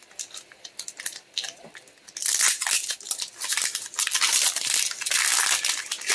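Pokémon booster pack wrapper crinkling and being torn open, starting about two and a half seconds in after a few light handling clicks. The loudest crackle comes about five and a half seconds in.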